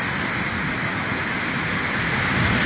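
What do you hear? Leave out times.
Steady rush of flowing chalk-stream water.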